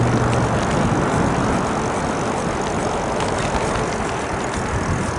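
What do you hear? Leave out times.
A car driving past on the road.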